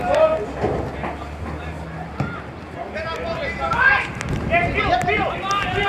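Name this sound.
referee whistle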